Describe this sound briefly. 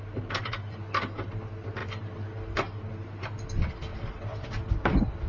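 Irregular small mechanical clicks and knocks over a steady low hum.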